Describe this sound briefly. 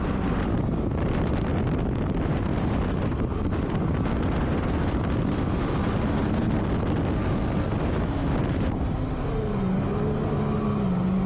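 Snowmobile engine running under way.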